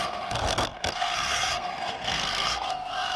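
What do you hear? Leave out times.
Onboard sound of a Team Associated B5M 2WD electric RC buggy racing on dirt: the Nosram Comet HD motor and drivetrain whine rises and falls with the throttle, over a steady scraping hiss from the tyres. The hiss cuts out briefly several times, and there are a few sharp knocks from landings and bumps.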